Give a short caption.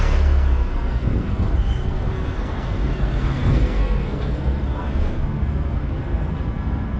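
City street traffic.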